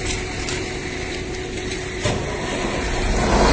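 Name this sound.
air compressor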